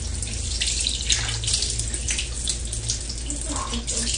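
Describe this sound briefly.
Face and neck being washed with soap and water at a sink: scattered splashes and drips of water over a steady low hum, with a few sharper knocks.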